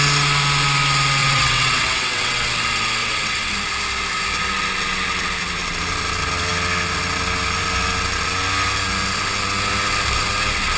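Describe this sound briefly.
Onboard sound of a rental go-kart's engine running hard through a lap, its pitch climbing as it accelerates and dropping as it slows for corners, several times over.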